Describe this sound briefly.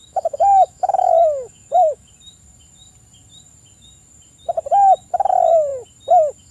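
Spotted dove (tekukur) cooing.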